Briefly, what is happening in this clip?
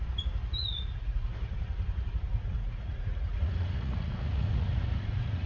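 Motor scooter riding through a narrow lane: a steady low rumble of the engine and travel noise.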